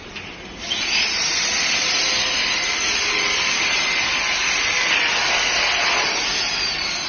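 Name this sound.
drill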